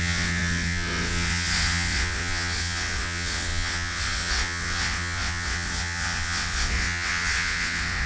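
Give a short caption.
Philips OneBlade electric trimmer buzzing steadily as it shaves stubble from the cheek and neck.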